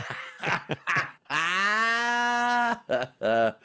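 Men laughing heartily: short breathy bursts, then one long held, drawn-out vocal note lasting about a second and a half, then more short bursts of laughter.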